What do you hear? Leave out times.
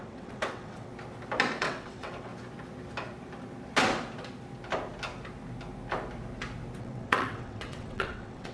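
Hand ratchet wrench clicking in short, irregular strokes as it tightens the bolts holding a diffuser fin, with the bolts close to fully tight.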